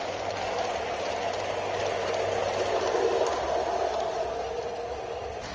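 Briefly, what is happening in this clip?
Model electric train, a locomotive with coaches, running along the layout's track.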